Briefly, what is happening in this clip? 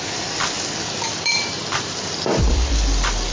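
Herbed cheese melting and sizzling gently in hot oil in a nonstick frying pan, with scattered light clicks.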